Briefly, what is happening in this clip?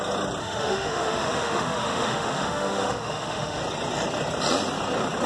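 A motor vehicle engine running steadily amid outdoor bustle.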